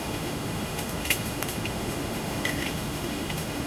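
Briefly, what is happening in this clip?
Plastic gimp lace being woven into a lanyard stitch: faint scattered clicks and ticks as the strands are handled and pulled tight.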